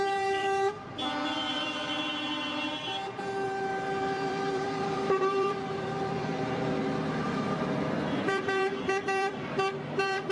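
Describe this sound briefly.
Convoy of trucks driving past with engines running and horns sounding.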